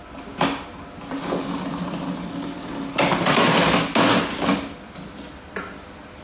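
Hard plastic ride-on swing car rattling as its small wheels roll over a tiled floor, then the toy tipping over and clattering onto the tiles about three seconds in, with a second loud knock a second later.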